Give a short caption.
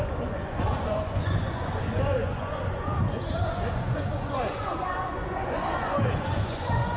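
A basketball game in a gym: a basketball bouncing on the court under steady, overlapping voices of players and spectators, with no single clear speaker.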